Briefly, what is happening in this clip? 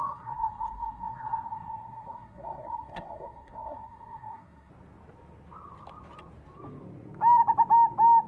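Crossbred zebra dove (perkutut) cooing.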